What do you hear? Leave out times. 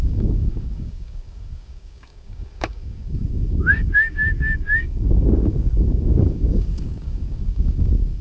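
Steps through dry, snow-dusted grass with wind on the microphone as a rough, steady low noise.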